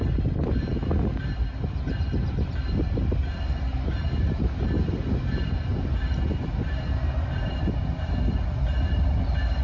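Approaching train's low steady rumble, with irregular knocks and clatter from the wheels on the rails.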